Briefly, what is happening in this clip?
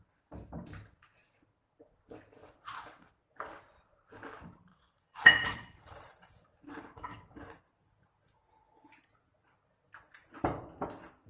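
Metal spoons clinking and scraping on ceramic plates during fast eating, in scattered short clicks, with eating noises between them.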